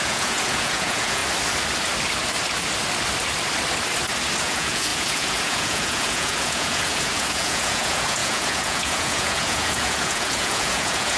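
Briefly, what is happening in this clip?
Steady rain falling.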